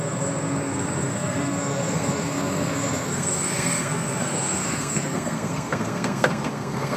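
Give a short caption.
Concrete mixer truck's diesel engine running steadily under load with a faint high whine.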